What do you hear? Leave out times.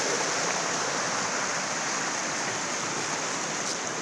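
Mountain stream rushing over rocks.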